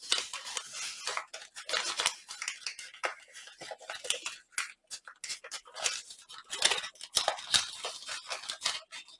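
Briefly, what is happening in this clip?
Paper crinkling and rustling as a folded origami model is creased and shaped by hand. It comes in irregular crackly bursts with short pauses between them.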